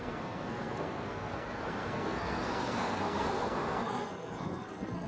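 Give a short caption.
City buses and street traffic: bus engines running as buses pull in and move off, over steady roadway noise.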